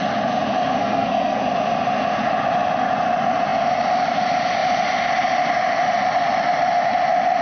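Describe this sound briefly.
The JetCat PHT3-XL model gas turbine of a large-scale RC Bell 430 helicopter runs at flight power as the helicopter hovers and flies: a loud, steady turbine whine mixed with rotor noise.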